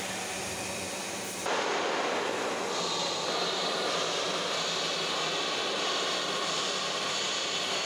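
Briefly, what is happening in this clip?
Wire-fed robotic MIG welding arc on steel pipe.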